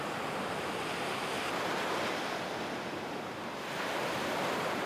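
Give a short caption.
Ocean surf breaking on a sandy beach: a steady rushing wash of waves that swells and fades as each set rolls in, with a few abrupt changes in level.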